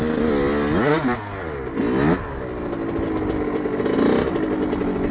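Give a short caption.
2000 Yamaha YZ125 two-stroke single-cylinder engine heard from on the bike during a trail ride, rising and falling in pitch over and over as the throttle is opened and closed. It revs cleanly, on a bike the rider calls jetted perfectly.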